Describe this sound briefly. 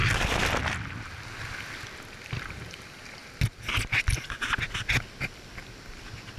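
Breaking surf washing around a camera at water level.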